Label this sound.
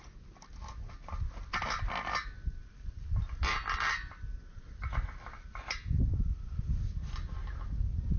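metal bars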